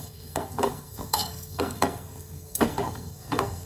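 Steel spoon stirring and scraping melting sugar around the bottom of an aluminium pot on the gas: quick repeated scrapes, about two to three a second, as the sugar turns to caramel.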